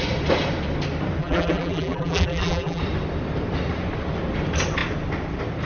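A steady low rumble with scattered knocks and clicks, including a sharp click near the end.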